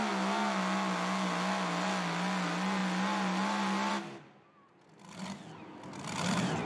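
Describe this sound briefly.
Supercharged engine of a super modified two-wheel-drive pulling truck at full throttle during a pull.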